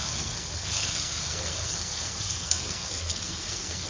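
Steady outdoor background hiss, with one faint click a little past the middle.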